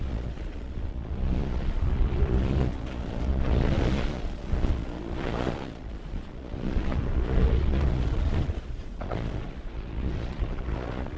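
Wind rushing over the microphone of a downhill skier, with skis scraping and hissing on packed snow that swells with each turn, every second or two.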